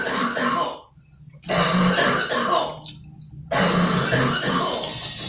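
A person clearing their throat and coughing, in separate bursts about a second long with short pauses between them.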